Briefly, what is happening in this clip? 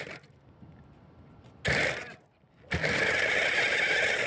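Battery-powered ride-on toy car driving: its electric motor and plastic wheels running loudly over the ground.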